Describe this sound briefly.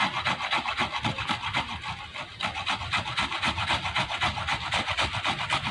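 Fresh ginger rubbed on a small metal hand grater.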